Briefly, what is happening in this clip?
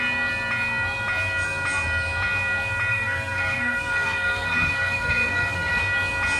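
Railroad crossing signal bells ringing in a fast, even repeating pattern over a low rumble from approaching diesel locomotives.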